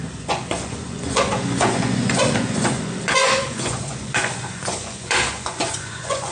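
Wooden spatula stirring a dry filling of roasted coconut, jaggery and crushed peanuts in a stainless steel kadai. Irregular scrapes and knocks against the pan, a few of them ringing briefly, with the sharpest knocks near the middle.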